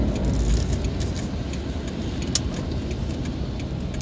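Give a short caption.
Inside a car's cabin in rain: steady low road and engine rumble with tyres hissing on wet asphalt, and scattered light taps of raindrops on the windscreen.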